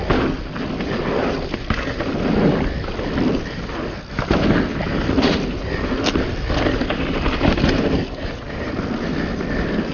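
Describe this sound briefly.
Mountain bike rolling fast down a dirt singletrack: a steady rush of tyre noise over the dirt with wind on the microphone, broken by a few sharp clicks and rattles from the bike over bumps.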